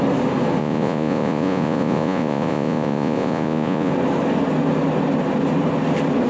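Steady low hum of a diesel railcar's engine idling, heard inside the passenger cabin, with a few faint clicks.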